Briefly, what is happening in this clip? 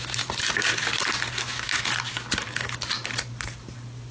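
Paper banknotes rustling and crinkling as a stack of bills is handled and slid into a cash envelope, with scattered small taps and clicks.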